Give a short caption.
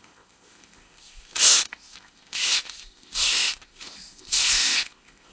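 Fly line sliding through the rod guides.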